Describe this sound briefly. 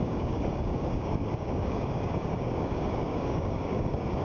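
Car driving at speed on a race circuit: a steady rush of engine, tyre and wind noise with no clear changes in pitch or level.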